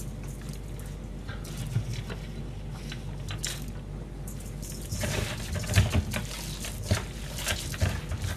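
Hands handling food in stainless-steel bowls: small clicks and light wet rustling at first, then busier squishing and clicking from about five seconds in as the shrimp filling is mixed by hand in the metal bowl.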